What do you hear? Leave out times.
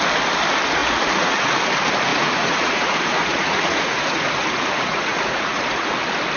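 Shallow river water running over rocks and a stony bed.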